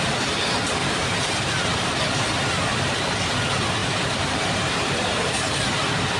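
Steady urban traffic noise: an even rumble and hiss with no single clear source standing out.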